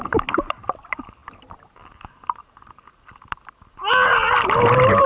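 Bubbling water and scattered small clicks heard underwater as a spearfisher rises with a speared grouper; about three and a half seconds in, as the diver breaks the surface, a loud wavering voiced cry lasting about a second and a half.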